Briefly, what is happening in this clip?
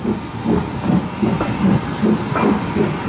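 Steam locomotive hauling a train away from a standstill, its exhaust chuffs coming faster and faster as it gathers speed, over a steady hiss of steam.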